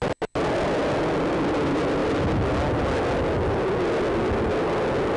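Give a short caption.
Jet aircraft of a smoke-trailing formation team making a loud, steady roar that overloads the recording.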